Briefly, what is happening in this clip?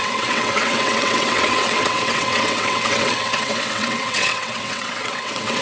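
Electric hand mixer beating eggs and sugar in a bowl, its motor whining steadily.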